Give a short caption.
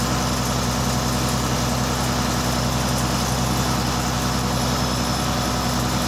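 The Cummins 5.9-litre inline-six diesel of a 2003 Blaw-Knox PF-5510 asphalt paver running at a steady speed. A steady high whine sits above the engine note.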